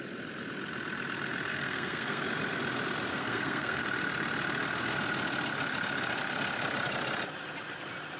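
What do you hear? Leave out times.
Land Rover Defender Td5's five-cylinder turbodiesel engine running at low revs with a steady whine as the vehicle crawls slowly over a rough off-road track.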